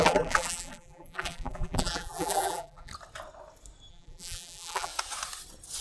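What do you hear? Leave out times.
Sand being scooped with a stiff sheet, poured into a plastic tub and spread by hand: irregular gritty scraping and rustling with small clicks.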